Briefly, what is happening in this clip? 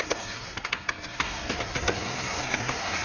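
Skateboard wheels rolling over concrete, with many sharp clacks of the board and trucks striking the ground and ramps.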